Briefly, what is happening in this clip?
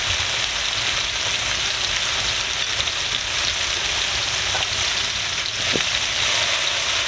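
Chicken thighs frying in hot oil in a cast-iron skillet, with green beans cooking in a stainless steel pan: a steady sizzle.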